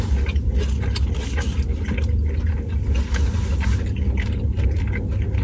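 People chewing fried cheese curds, heard as many small irregular mouth clicks, over a steady low hum inside the car cabin.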